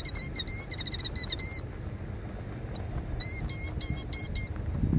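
Killdeer giving rapid, high trilled alarm calls: a run of quick repeated notes for about two seconds, then another about three and a half seconds in. This is the agitated call of a parent bird defending its ground nest during a broken-wing distraction display.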